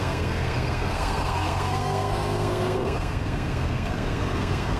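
Ducati Diavel V4's 1158 cc V4 engine pulling under load while riding in third gear, heard from the bike with wind rush on the microphone. The engine note rises for about two seconds, then drops away suddenly about three seconds in.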